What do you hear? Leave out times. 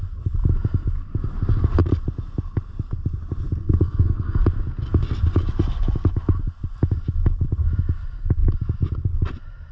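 Skis scraping and chattering over thin, tracked snow while skiing downhill, with wind rumbling on the camera microphone. Irregular clicks and scrapes of the ski edges go on throughout.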